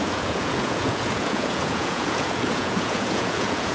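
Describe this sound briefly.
Rushing water of a small rocky mountain stream, a steady rush of white water over boulders.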